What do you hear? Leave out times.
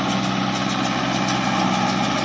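Case CS94 tractor engine running steadily while pulling a Welger RP 220 round baler through hay, its pickup and chamber turning.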